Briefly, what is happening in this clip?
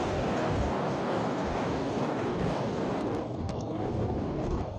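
Dirt bike engines running at speed, buried under heavy wind buffeting on the microphone. The sound is very loud throughout.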